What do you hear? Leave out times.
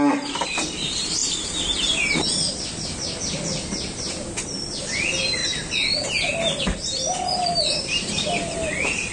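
A cow lowing.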